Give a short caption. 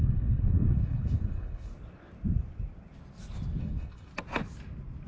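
Wind buffeting the microphone in gusty surges of low rumble.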